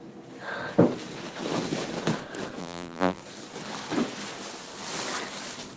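Handling noise of a phone being moved about: clothing and fabric rustling, with four soft knocks spaced about a second apart.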